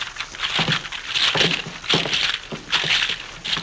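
A pearl necklace rattling against a hidden microphone, picked up as a loud crackling noise in repeated surges, several to the second or so. To the audience it sounds like a thunderstorm: the sign of a badly placed microphone in an early talkie.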